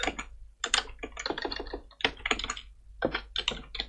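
Computer keyboard being typed on: quick runs of individual keystrokes with short pauses between them, as a phrase is typed out letter by letter.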